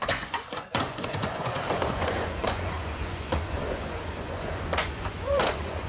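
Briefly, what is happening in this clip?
Skateboard wheels rolling on a wooden mini ramp, with repeated sharp clacks of the board and trucks hitting and grinding the coping and landing.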